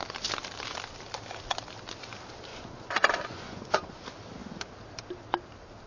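Soju poured from a bottle into an opened aluminium beer can: a brief splash of pouring about three seconds in, among light clicks and knocks of the can and bottle and rustling of clothing.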